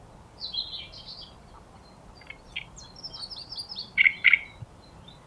Coswig (Anhalt), Deutschland - Kliekener Aue - Vogelstimmen
Die Kliekener Aue ist ein Naturschutzgebiet in der Elbaue nahe Wittenberg - Seen, Feuchtgebiete, Wiesen, Erlenbruchwald. Man hört den Gesang eines Drosselrohrsängers im Schilf, im Hintergrund schnatternde Graugänse im Flug.
Sachsen-Anhalt, Deutschland, 29 April 2022